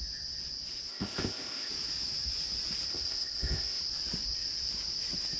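Steady high-pitched chorus of night insects, with a single short, louder sound about a second in.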